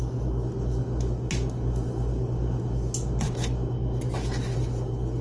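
A few short, sharp clicks and smacks as hands handle a slice of white bread over a plate of crunchy peanut butter: one about one and a half seconds in, then three close together around three to three and a half seconds in, over a steady low hum.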